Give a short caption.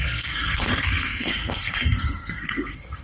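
A cat crunching dry kibble close up: quick, irregular crisp crunches and clicks as it chews.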